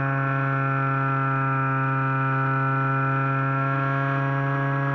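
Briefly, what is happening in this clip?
Turnigy G10 brushless motor spinning a 10x6 propeller at steady throttle, heard loud and close from the camera on board the plane. It makes a constant whine with many overtones, its pitch barely changing.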